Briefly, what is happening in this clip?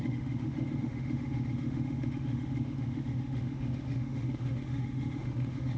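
Chevy 4x4 van engine with QFI fuel injection running after a cold start, heard at the exhaust tailpipe.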